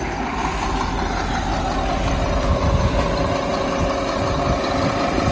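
Heavy truck diesel engines, the truck crane and concrete mixer truck on the site, running steadily at idle with a low rumble.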